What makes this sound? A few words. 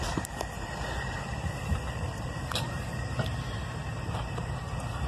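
ambience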